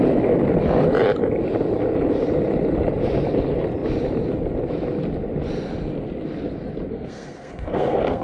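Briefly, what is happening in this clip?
Longboard wheels rolling on asphalt: a steady rumbling hiss, with short scrapes and knocks here and there.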